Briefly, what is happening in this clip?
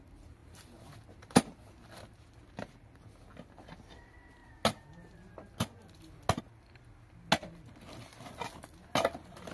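A short-handled hoe striking into stony soil and rubble, digging it out.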